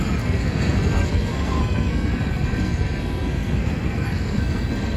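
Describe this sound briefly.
Empty coal hopper cars of a freight train rolling past at steady speed: a continuous heavy rumble of steel wheels on the rails, with scattered clicks over the rail joints and a faint thin wheel squeal.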